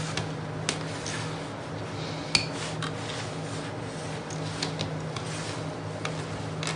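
Thread being wound around the small nails of a string-art board: faint irregular clicks and light rubbing as the thread catches and slides on the nail heads. The sharpest click comes about two and a half seconds in.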